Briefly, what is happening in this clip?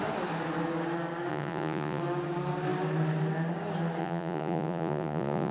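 Several small-engined touring race cars, Toyota Vios and Honda Jazz, running through a tight corner one after another. Their engine notes overlap in a continuous sound that rises and falls as they brake and accelerate away.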